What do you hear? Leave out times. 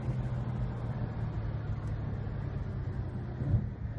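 An Audi's engine running steadily under way, heard from inside the cabin over road and tyre noise.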